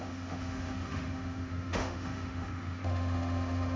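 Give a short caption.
Komatsu D51PX bulldozer's diesel engine running steadily, with a few sharp clanks.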